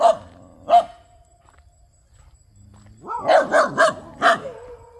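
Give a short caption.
A dog barking repeatedly in quick runs of several barks.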